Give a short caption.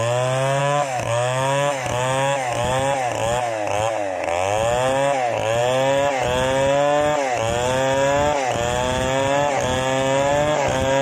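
Large two-stroke chainsaw, a home-assembled saw similar to a Stihl 070, ripping a log lengthwise into planks.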